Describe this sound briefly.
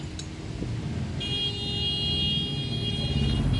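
Low rumble of motor vehicle traffic running on.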